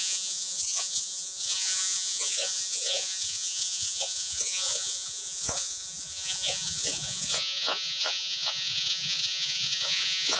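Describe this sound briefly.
Dried fish frying with green chillies and onion in a blackened karahi, sizzling steadily, while a metal spatula stirs and scrapes it, knocking against the pan in frequent short clicks.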